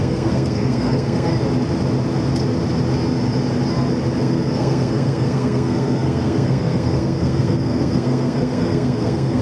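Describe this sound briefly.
Turboprop airliner's engines and propellers running with a steady drone, heard from inside the passenger cabin while the plane taxis.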